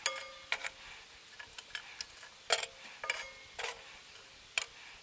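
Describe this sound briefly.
Metal tongs setting charcoal briquettes one by one into a cast iron Dutch oven: irregular sharp clicks and clinks of tongs and briquettes on the iron, some with a short metallic ring.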